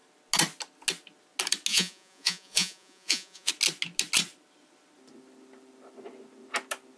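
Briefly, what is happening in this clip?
Small magnetic balls snapping together on a tabletop in a quick, irregular run of sharp clicks. After a pause come a few more clicks and softer scraping as a chain of balls is pushed and folded.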